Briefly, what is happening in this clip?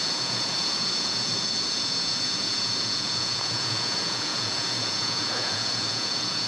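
Steady rushing of flowing stream water, with a steady high-pitched drone over it.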